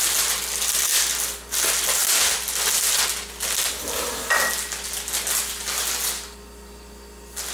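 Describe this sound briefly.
Clear plastic packaging bag crinkling and rustling as it is pulled open by hand, with several sharper crackles.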